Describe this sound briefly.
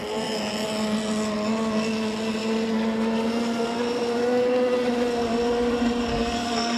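The CMB 26cc two-stroke engine of an RC racing boat, fitted with a tuned header and stinger exhaust, running flat out with a steady high-pitched drone whose pitch wavers slightly.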